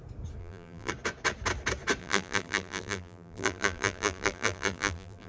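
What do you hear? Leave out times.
A large metal coin scraping the scratch-off coating from a paper lottery ticket in rapid back-and-forth strokes.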